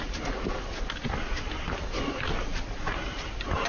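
Footsteps of a hiker climbing a rocky shale mountain trail: a steady walking pace, about three steps every two seconds.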